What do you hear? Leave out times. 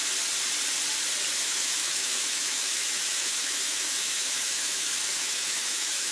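Chicken wings deep-frying in an electric deep fryer.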